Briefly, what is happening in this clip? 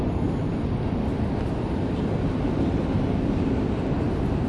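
Passenger coaches of a departing Intercity train rolling past and away through an underground station, a steady rumble of wheels on track that slowly fades as the train pulls out.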